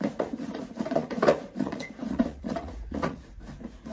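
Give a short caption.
Irregular clicks, knocks and light rattles of a steel electrical service-panel cover being fitted and its screws driven in to close the panel.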